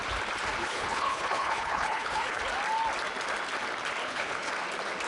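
Audience applauding, with a few short high calls rising and falling over the clapping about one to two and a half seconds in.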